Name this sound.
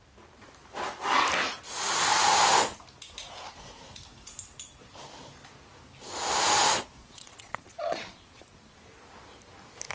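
cat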